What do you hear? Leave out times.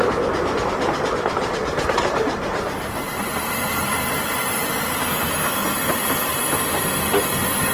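Narrow-gauge steam locomotive running along the line, its wheels clicking steadily over the track.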